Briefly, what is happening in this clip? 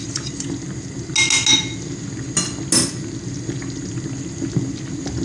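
A steel pot of meatball soup simmering steadily while an egg-yolk tempering mix is poured in and stirred.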